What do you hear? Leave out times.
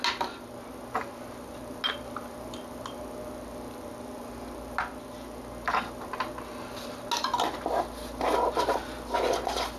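Scattered light clinks and knocks of a spoon and plastic jugs and bowls being handled as pink colorant is added to cold process soap batter.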